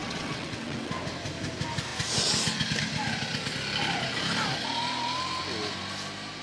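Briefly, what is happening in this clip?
City street traffic: motor vehicles running and passing with a steady low engine hum, swelling and fading.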